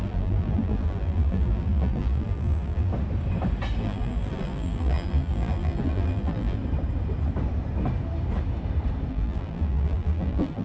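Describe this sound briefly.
Intercity passenger coaches rolling past at close range: a steady heavy rumble, with the wheels clicking over the rail joints throughout.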